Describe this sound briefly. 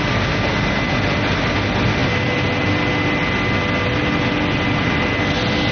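Running induction heat-treatment line for steel bars: steady machine noise with a constant high whine and lower hum.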